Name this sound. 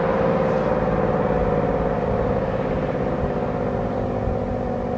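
siren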